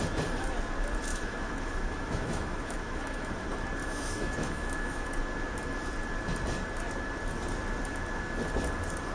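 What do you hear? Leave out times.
Running noise of a JR Central 117 series electric train heard from inside the cab: a steady rumble of wheels and motors, with occasional clicks of the wheels over rail joints and points. A thin high whine sits over the rumble.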